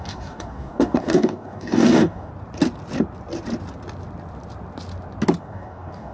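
Plastic RhinoRamps car ramp being set down on asphalt and pushed into place in front of a tyre: a few knocks, a short scrape a little over one and a half seconds in, more small knocks, then one sharp knock about five and a half seconds in.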